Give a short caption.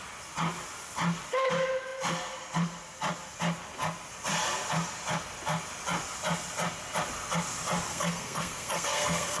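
Narrow-gauge steam locomotive pulling away, its exhaust chuffs starting slow and quickening.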